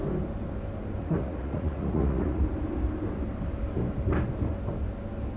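Low background noise with a faint steady hum and a few soft, separate clicks and knocks.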